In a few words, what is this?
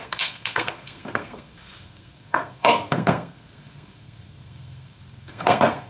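snips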